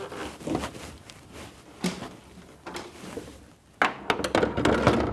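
Handling noise as the SMA Sunny Boy Smart Energy battery module is carried and lifted to the wall. About four seconds in comes a loud run of knocks and scrapes as its housing is hooked onto the wall mounting bracket.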